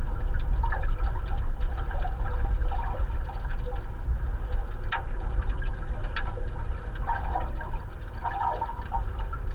Kos, Greece, metallic construction
contact microphone recordings